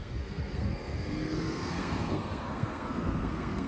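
Street traffic noise: a steady, broad rumble of vehicles with no distinct events.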